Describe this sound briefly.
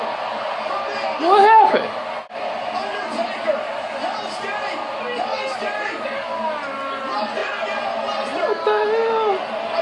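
Televised pro-wrestling match heard through the TV speakers.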